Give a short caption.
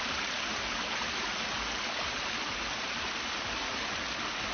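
Small woodland waterfall splashing down over rocks into a stream.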